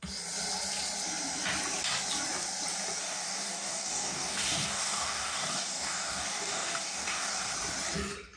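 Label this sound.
water tap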